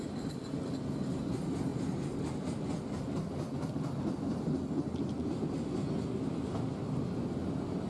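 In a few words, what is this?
freight train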